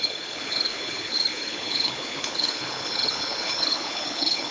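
Night insects calling: a short trilled chirp repeating about every half-second over a steady high-pitched buzz, with a stream flowing softly beneath.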